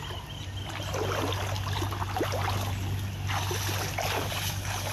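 Shallow river water sloshing and splashing irregularly around the legs of a person wading out of it, over a steady low hum.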